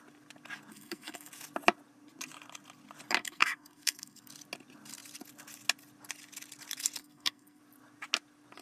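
Packaging being handled during an unboxing: a cloth drawstring pouch and a cardboard box insert rustling, and coiled cords being lifted out, with many sharp clicks and taps and a louder burst of rustling about three and a half seconds in.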